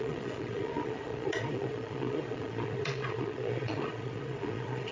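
A metal spoon knocking and scraping against a nonstick frying pan as tofu patties are turned in oil. There are three sharp clinks, about a second and a half apart, over a steady low hum.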